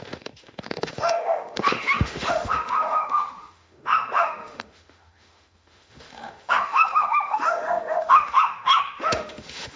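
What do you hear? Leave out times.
A small dog barking in repeated bursts, with sharp knocks and thuds among the barks.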